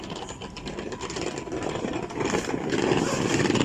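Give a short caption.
Electric tram pulling into a stop.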